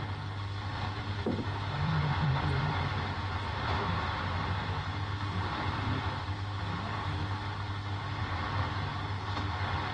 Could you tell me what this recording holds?
tube radio shortwave longwave noise interference hiss faint broadcast 2
Another faint broadcast signal with interference and some hiss, captured on an old tube radio with a long antenna.